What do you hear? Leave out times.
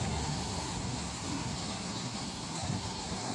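A car passes close by.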